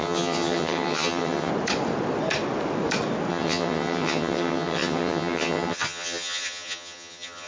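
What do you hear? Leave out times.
A hiker walking on an icy snow trail.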